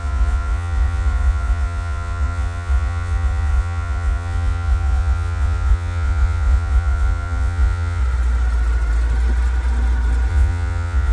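454 big-block V8 idling steadily: an even low rumble with a steady high whine riding over it.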